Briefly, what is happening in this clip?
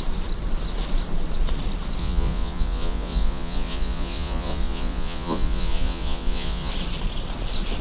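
Outdoor nature ambience: a steady high insect chorus with birds calling, including many quick falling whistles and a few low calls.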